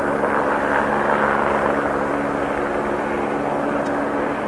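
Swiss A340-300 airliner's four CFM56 turbofan engines at takeoff thrust during climb-out: a steady jet roar that peaks about one and a half seconds in, then slowly fades as the aircraft climbs away. A steady low hum runs underneath.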